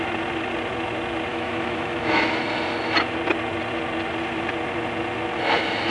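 Bench drill press motor running with a steady hum. There are two short louder rasping noises, about two seconds in and near the end, and a few sharp clicks. The sound drops off suddenly at the very end.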